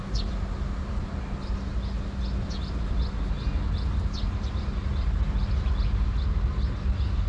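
Small birds giving short, high, downward chirps, a few a second, over a steady low rumble and hum.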